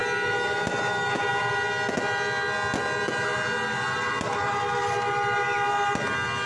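New Year's Eve firecrackers and fireworks going off in irregular sharp bangs, about one every half second to a second, over a continuous blare of horns held on several pitches at once.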